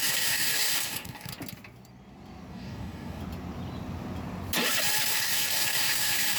Soundscapes > Urban
Field Recording of a small Honda Engine trying to start.
Engine, Engine-starting, Field-recording, Small-engine